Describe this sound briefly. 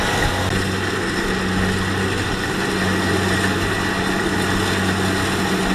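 Kubota crawler combine harvester running while it cuts rice: a steady low diesel engine hum under the constant noise of the working header and threshing machinery.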